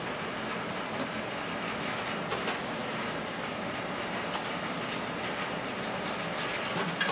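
Steady rushing mechanical drone with a faint low hum, and a few light clicks and knocks, more of them near the end.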